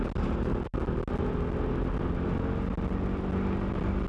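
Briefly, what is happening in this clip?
Motorcycle engine running at cruising speed, its note slowly rising and falling with speed, under heavy wind rumble on the microphone.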